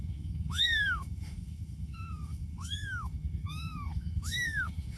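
Very young kittens mewing: about six high-pitched cries, each rising then falling in pitch, the loudest about half a second in, over a steady low background rumble.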